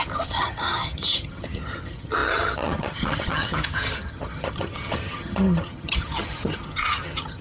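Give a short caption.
A person biting and chewing pickles, with crunching and wet mouth noises coming in irregular clusters.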